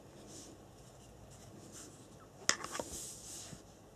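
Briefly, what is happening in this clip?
Scattered clicks, taps and scrapes of small plastic and metal parts and a hand tool being handled while working on a radio-controlled buggy's gearbox.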